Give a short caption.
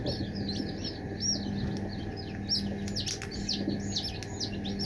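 A brood of newly hatched chicken chicks peeping continually in short high cheeps, with a few light clicks as eggshell is picked away by hand from a chick stuck in its egg.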